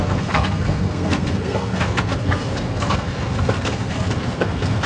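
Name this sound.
boat engine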